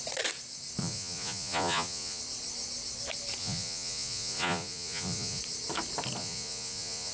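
Steady high-pitched chirring of an insect chorus. Over it come a few short rasps and clicks of duct tape being pulled off the roll and cut with scissors, the loudest about half a second in and again a little after four seconds.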